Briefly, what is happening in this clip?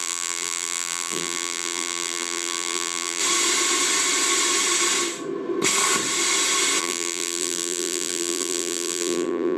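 Plasma cutter at 35 amps cutting 20 mm steel flat bar: a loud, steady hiss of the plasma arc and air jet, cut off briefly a few times.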